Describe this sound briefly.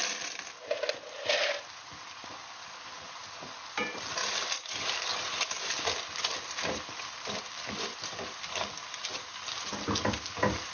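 Onion, pepper, tomato and tomato puree sizzling steadily in a frying pan.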